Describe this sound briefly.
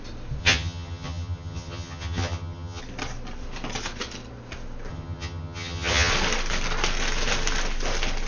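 Plastic bag crinkling as it is handled.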